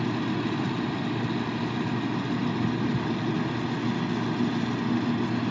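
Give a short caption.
Boom truck engine running steadily while its crane lowers a concrete shelter into the ground.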